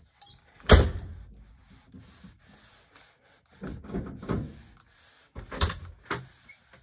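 A clothes iron handled on a padded pressing mat: a hard thunk about a second in as it is set down, then softer knocks, clicks and scrapes as it is moved over the fabric.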